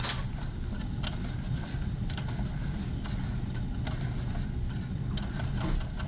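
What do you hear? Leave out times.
Small model steam engine running steadily with a fast, even beat. It has been hooked up to drive a small toy but does not have enough power to turn it.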